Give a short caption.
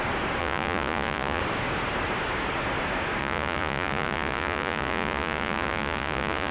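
Steady, loud rush of air and electric ducted-fan noise picked up by a camera riding on a Freewing F-86 Sabre RC jet in flight.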